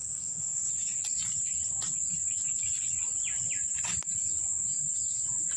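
Steady, high-pitched trilling of insects. A few short scratches break in, from a cat pawing at loose soil.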